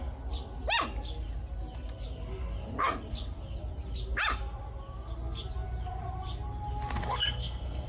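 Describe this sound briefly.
A puppy barking and yelping in about eleven short separate calls, several of them falling in pitch.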